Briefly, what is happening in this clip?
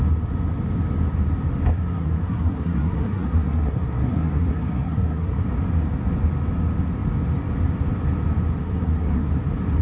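Steady cabin noise of an Airbus A320ceo in flight on approach, heard over the wing.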